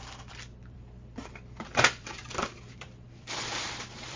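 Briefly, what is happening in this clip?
Packs of 2022 Bowman Draft baseball cards being torn open and their wrappers crinkled by hand, along with the cardboard box being opened and cards being handled and shuffled. It comes as irregular rustles and short rips.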